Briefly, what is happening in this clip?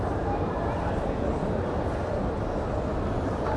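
Shopping-mall ambience: a steady murmur of many distant voices over a low background rumble, in a large atrium hall.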